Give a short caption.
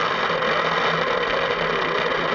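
Small electric drive motor and gears of a Meccano model pickup truck whirring steadily as it drives across the floor.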